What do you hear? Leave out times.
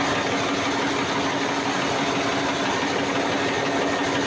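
Large marine diesel engine running loudly and steadily: a dense, even clatter with a constant hum and no change in speed.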